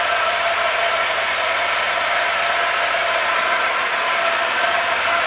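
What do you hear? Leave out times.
A steady mechanical whirr holding one constant pitch over a broad hiss, with no change in speed or level.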